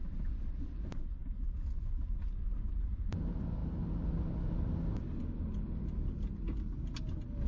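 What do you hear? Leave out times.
Road and engine rumble inside a moving car's cabin, a steady low drone whose tone shifts abruptly a few times where the footage is cut. A few light ticks come through in the later part.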